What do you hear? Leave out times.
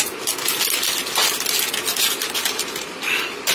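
Plastic packaging being unwrapped: film and clear trays of sliced beef crinkling and crackling in quick, irregular clicks.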